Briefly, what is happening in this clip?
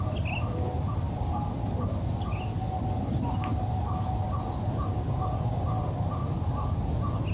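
Insects in marsh grass, crickets or similar, making a steady high-pitched drone, with a fainter regular ticking call and a low background rumble.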